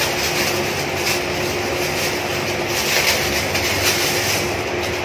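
A few soft rustles of plastic packaging being handled and unwrapped over a steady room hum like a fan or air conditioner.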